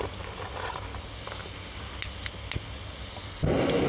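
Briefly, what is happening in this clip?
Small screw-on camping gas stove being fitted to its canister with scattered metal clicks and scrapes.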